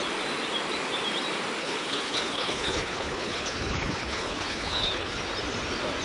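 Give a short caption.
Outdoor ambience: a steady rushing background noise with faint, scattered bird chirps.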